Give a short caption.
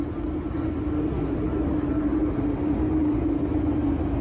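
MBTA Red Line subway train rolling along the platform.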